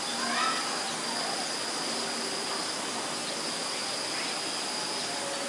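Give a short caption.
Insects chirring on one steady high note.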